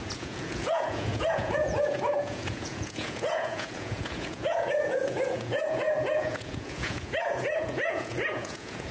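A dog barking repeatedly, in several runs of barks about two a second.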